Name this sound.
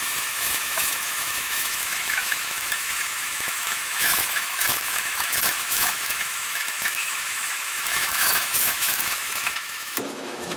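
running water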